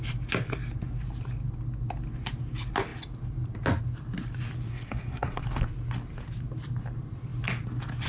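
A pocket knife slitting the seal on a small cardboard earbuds box, then the box being pried and slid open by hand: scattered sharp clicks and scrapes of cardboard, over a steady low hum.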